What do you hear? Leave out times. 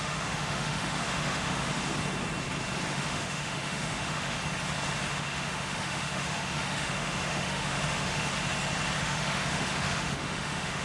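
Steady drone of a Superior 48-inch Razertail truck unloader and its conveyors running.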